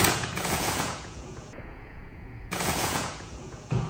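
Crinkling of a plastic pack of disposable cotton face towels as hands pull sheets from it, in two spells of rapid crackling with a short lull about halfway.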